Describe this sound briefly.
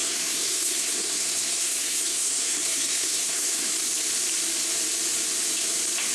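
Chicken thigh pieces sizzling steadily, skin side down, in a hot frying pan with no oil added. A faint steady hum lies beneath.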